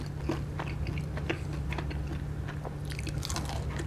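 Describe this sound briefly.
Close-miked chewing and crunching of crispy deep-fried pork belly (lechon kawali).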